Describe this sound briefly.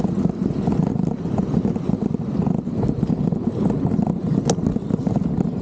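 Steady rushing of wind on a cyclist's action-camera microphone while riding on city roads, with motor traffic running alongside.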